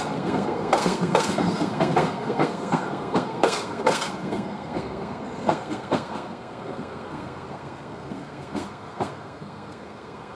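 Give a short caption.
Wheels of a rake of stainless-steel passenger coaches clicking over rail joints as a diesel locomotive hauls them away while shunting.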